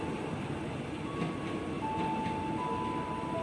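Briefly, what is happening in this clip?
Airport rail link electric train passing close by through the station: a loud steady running noise.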